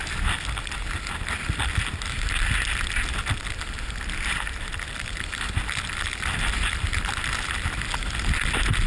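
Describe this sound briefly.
Snowboard riding through deep powder snow: a soft, steady hiss of the board in the snow with scattered bumps and knocks.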